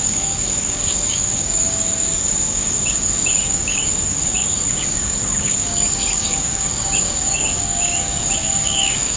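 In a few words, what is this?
birds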